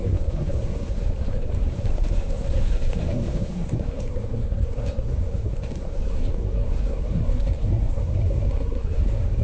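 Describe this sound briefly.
Intercity bus under way, heard from inside the cabin: a steady, loud low rumble of engine and road noise.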